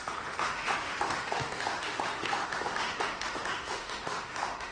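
Audience applauding: many hands clapping at once, thinning out near the end.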